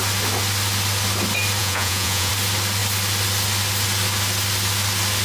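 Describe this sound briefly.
Bean sprouts sautéing in a frying pan: a steady sizzling hiss, over a low steady hum.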